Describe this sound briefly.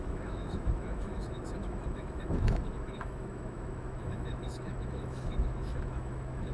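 A car driving at highway speed, heard from inside the cabin: a steady engine hum and tyre road noise, with a few sharp thumps.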